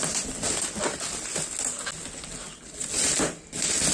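Thick plastic mailer bag rustling and crinkling as it is handled, with scattered small clicks and two louder bursts of rustling near the end.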